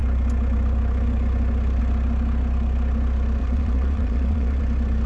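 Bobcat 763 skid steer's diesel engine idling steadily, heard from inside the cab.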